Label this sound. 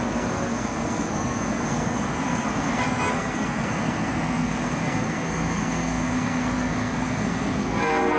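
truck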